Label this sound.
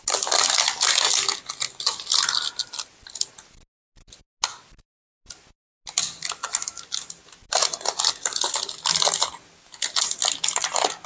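foil wrapper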